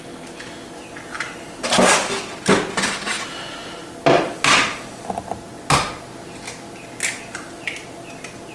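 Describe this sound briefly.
Eggs cracked on a flat countertop and opened into a glass Pyrex dish.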